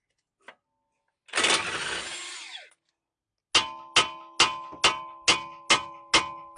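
Hammer blows on the steel steering knuckle of a 2005 Toyota Camry, about eight sharp ringing strikes at a steady two or so per second, knocking the tie rod end's tapered stud loose from the knuckle. Before them comes a burst of power-tool noise lasting about a second and a half.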